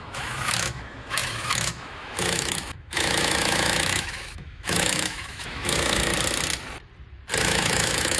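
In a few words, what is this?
impact wrench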